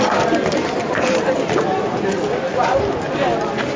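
Boots stamping and knocking in a police marching drill, irregular sharp footfalls with one loud knock about a second in, over the chatter of a crowd.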